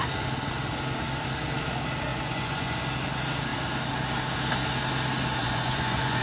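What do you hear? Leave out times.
Farm diesel engine running steadily at low revs.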